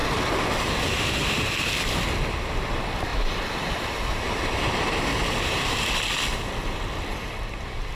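Surf breaking and washing over the rocks of a rocky shoreline, with two waves surging in, one just after the start and one about four and a half seconds in. Wind buffets the microphone throughout.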